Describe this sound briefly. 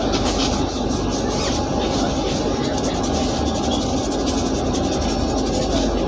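Fingers rubbing and scratching through hair and over the scalp in a head massage, over a steady background hum of the train coach.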